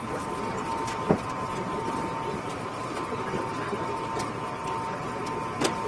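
Two short sharp metallic knocks about four and a half seconds apart as an aluminium aileron is handled and fitted to the wing, over a steady background hum with a thin high whine.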